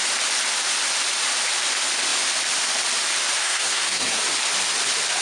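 White Oak Sink Falls, a thin waterfall spattering down tiers of rock ledges: a steady, bright hiss of falling and splashing water.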